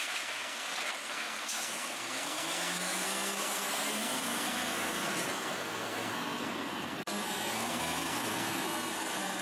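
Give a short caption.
Autocar Xpeditor automated side-loader garbage truck working a cart: a steady drone from the engine and hydraulics as the arm lifts and dumps the cart, with knocks as it shakes it out and sets it down.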